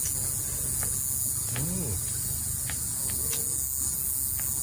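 Steady high-pitched chorus of crickets and other insects, with scattered faint clicks and a brief low tone that rises and falls about two seconds in.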